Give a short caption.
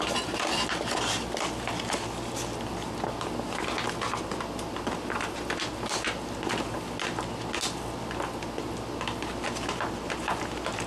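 A fork scraping and tapping rice out of a foil pouch onto a plate, with the pouch crinkling: a string of irregular sharp clicks and rustles.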